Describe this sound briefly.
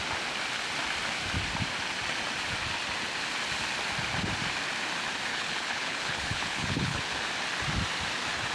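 Thin waterfalls pouring off a rock ledge and splashing below: a steady, even rush of falling water, with now and then a soft low bump.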